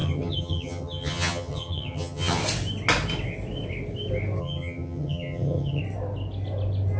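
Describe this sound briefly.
Small birds chirping over and over in short repeated notes.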